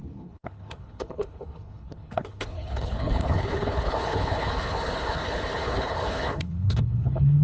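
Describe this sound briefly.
Workshop machine noise.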